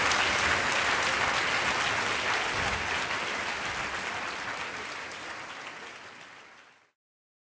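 Audience applauding, dense clapping that fades steadily and stops about six and a half seconds in.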